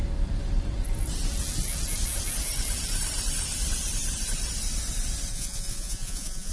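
Passenger train coaches rolling past on arrival at the platform, with a low rumble. A loud high hiss sets in about a second in and drops away about four and a half seconds in.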